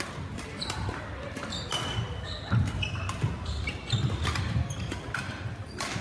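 Badminton play on an indoor court: irregular sharp racket-on-shuttlecock hits, short shoe squeaks and low thuds of footfalls on the court floor.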